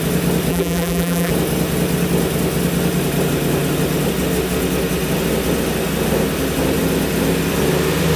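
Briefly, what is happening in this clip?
2000 Mazda Miata (NB) four-cylinder engine, on Megasquirt fuel injection with EDIS-4 ignition and a 4-2-1 header, idling steadily.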